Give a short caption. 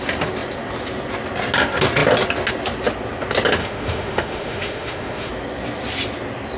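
Hands handling things at close range.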